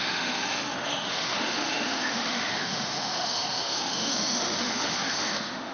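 Electric radio-controlled truck (Duratrax Evader) running across the grass, its motor and gears giving a steady high whine. The whine drops off briefly about half a second in and again near the end as the throttle eases.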